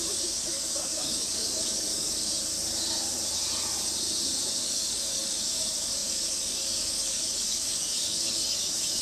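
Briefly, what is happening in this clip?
Chorus of cicadas.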